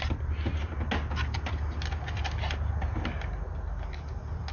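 Scattered small clicks and taps as a coolant bleeder plug is threaded back into a 5.7 Hemi's water pump by hand, over a steady low hum.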